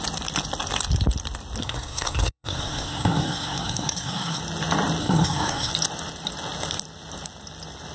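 Egg-battered dried-shrimp fritters frying in hot oil in a metal pan: a steady sizzle with scattered crackles and pops, broken off for an instant about a third of the way in.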